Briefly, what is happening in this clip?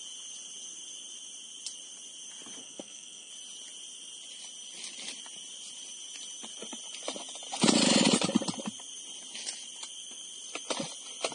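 Stihl chainsaw being started.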